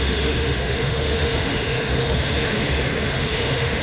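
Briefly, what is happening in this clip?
Passenger train running along the track with a steady rumble and rail noise.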